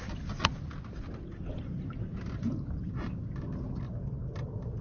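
Steady low rumble of wind and lapping water around a small aluminium boat, with two sharp clicks within the first second and a few faint ticks after.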